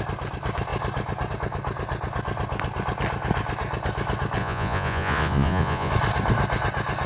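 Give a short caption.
Nodolini S45 turbine rain gun throwing a water jet across a field: a steady rushing, low running noise.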